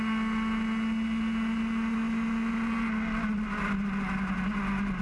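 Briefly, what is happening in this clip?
Onboard sound of a road-racing kart's engine at full speed.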